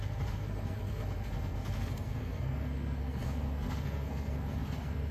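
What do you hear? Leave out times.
Volvo D9B 9.3-litre diesel engine of a Volvo B9TL double-decker bus, heard from inside the upper deck, running steadily.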